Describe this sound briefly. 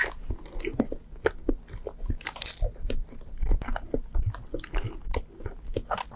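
Close-miked chewing of a mouthful of dorayaki, a run of quick wet mouth clicks and smacks.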